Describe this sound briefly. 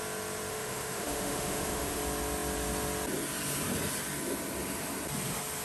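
High-pressure washer spraying water onto a car's bodywork, a steady dense hiss of spray rinsing off the wash foam.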